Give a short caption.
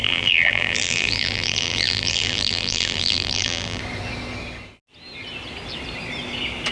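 Many small birds chirping and twittering in dense, overlapping bursts.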